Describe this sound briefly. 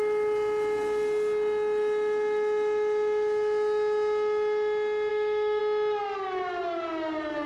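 Rooftop motor siren sounding the German fire-alarm (Feueralarm) signal: a steady wail holds.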